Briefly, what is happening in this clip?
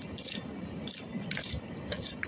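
Small knife cutting red onion and green chilli on a disposable paper plate.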